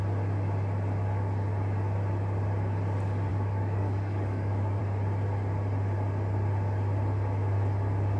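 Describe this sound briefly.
A steady low hum with an even hiss underneath, unchanging in level.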